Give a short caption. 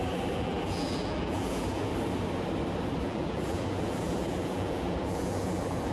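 MTR TML C-train electric multiple unit pulling out along the platform, its traction motors whining and rising a little in pitch as it speeds up and grows louder.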